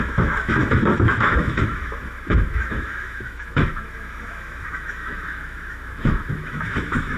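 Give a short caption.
Scattered knocks and clatters over a steady low rumble.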